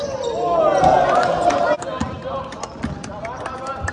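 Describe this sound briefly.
A basketball game on an indoor hardwood court: the ball bouncing on the floor as it is dribbled and passed, with indistinct calls and shouts from the players and the bench.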